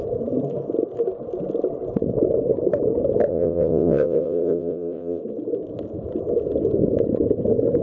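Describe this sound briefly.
Muffled underwater rushing and bubbling of a scuba diver's exhaled regulator bubbles and moving water, heard through an action camera's waterproof housing.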